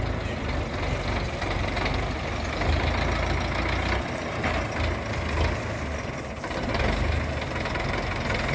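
Belarus MTZ 510 tractor's diesel engine running steadily under load while it pulls and drives a super seeder, whose rotor churns the stubble and soil.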